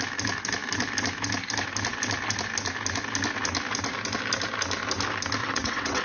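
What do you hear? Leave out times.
Small single-cylinder diesel engine sound of a miniature Kubota engine model starting and running with a fast, even knock.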